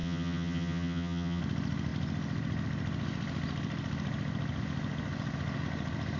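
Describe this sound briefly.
Diesel engine of heavy road-building machinery running steadily.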